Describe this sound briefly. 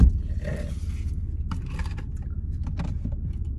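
Eating sounds in a car cabin: chewing and the scrape and crackle of fast-food wrappers and packaging.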